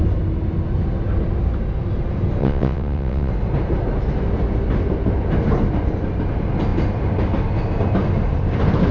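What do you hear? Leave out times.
Hankyu 7000-series electric train running, heard from inside behind the driver's cab.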